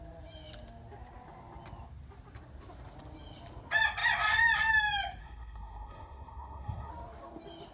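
A loud, drawn-out fowl call about three and a half seconds in, lasting over a second and falling in pitch at the end. Softer, quieter bird calls come before and after it.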